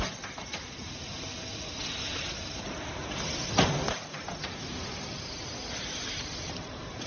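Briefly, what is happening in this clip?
CNC multi-head stud welding machine firing studs into a sheet-metal panel.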